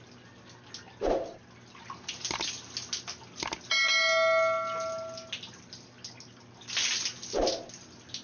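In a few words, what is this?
water splash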